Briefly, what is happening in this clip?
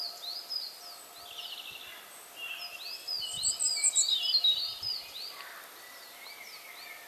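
Several small woodland songbirds singing.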